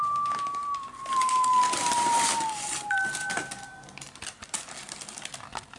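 Paper takeout bag rustling and crinkling as it is handled, with a long squeal sliding slowly down in pitch for about four seconds and a brief higher squeal about two and a half seconds in.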